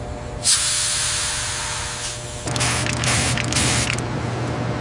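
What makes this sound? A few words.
pressure hiss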